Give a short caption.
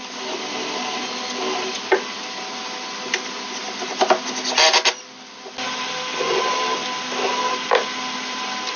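Cordless drill running in three short bursts into the wooden chair frame, with scattered knocks of wood being handled and a steady hum underneath.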